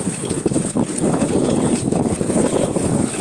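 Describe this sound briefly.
Wind buffeting the microphone and road noise from a bicycle being ridden along a street, a steady rushing with a faint high steady whine above it.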